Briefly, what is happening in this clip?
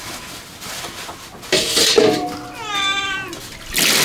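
A domestic cat meows.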